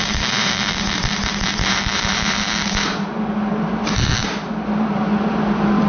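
MIG welder arc crackling while welding a steel bracket. It stops about two and a half seconds in, comes back for a brief second tack about a second later, and then a steady low hum remains.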